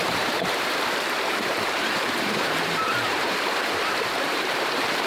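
Fast shallow river water rushing and splashing around a wader's legs as a loaded inflatable raft is pushed over a log, with one sharp knock about half a second in.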